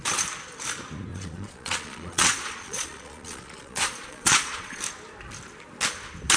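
Sharp cracks and slaps from an armed drill squad's rifle and marching movements, hands striking the drill rifles and boots striking the pavement in unison. They come mostly in pairs about half a second apart, roughly every two seconds.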